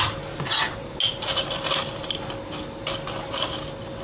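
Small kitchen items being set down and handled on a countertop: a sharp knock at the start and another about a second in, then a run of fainter ticks and clinks.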